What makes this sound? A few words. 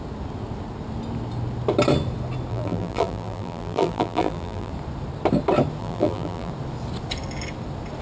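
lug wrench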